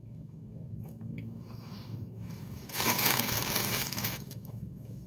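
A burst of rustling and crinkling from packaging being handled, starting about two and a half seconds in and lasting about a second and a half, over a low steady background hum.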